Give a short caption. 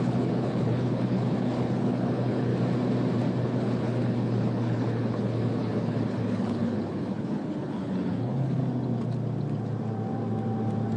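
Alfa Romeo MiTo's engine heard from inside the cabin under hard track driving: steady high revs on a straight.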